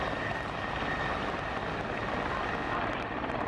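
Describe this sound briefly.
Large military transport helicopter hovering low: loud, steady rotor and engine noise.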